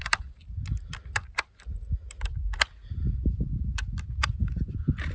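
Rifle cartridges being pressed one at a time into an AMEND2 polymer AR-15 magazine, each round going in with a sharp click in an irregular run, over a low rumble.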